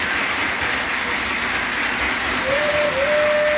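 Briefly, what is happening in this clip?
Model trains running on a layout, giving a steady rolling rumble and hiss.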